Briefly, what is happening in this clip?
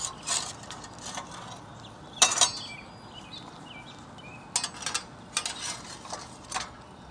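Metal utensil clinking and scraping against a wire grill grate and metal tray as grilled chicken leg quarters are lifted off, in scattered sharp clinks, some in quick clusters.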